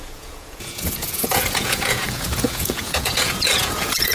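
Window-cleaning gear being handled at a window: scattered clicks, taps and rubbing, with one sharp click about four seconds in.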